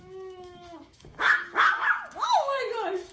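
Maltese dog vocalizing: a held whine, then a loud burst of high yips and barks about halfway through, then a drawn-out whine that slides down in pitch.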